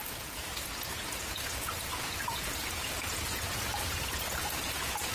During a long and sad rain, I'm a refugee inside an old wash-house. The Drouette river is flowing quietly. White Wagtail are shouting, quickly a Common Kingfisher is flying.